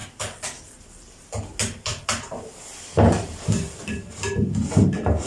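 Silicone whisk beating a thick flour-and-water batter in a ceramic bowl: irregular knocks and stirring strokes against the bowl, the loudest a thump a little past halfway.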